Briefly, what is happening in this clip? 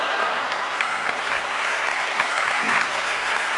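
Studio audience applauding steadily: dense, even clapping from a large seated crowd.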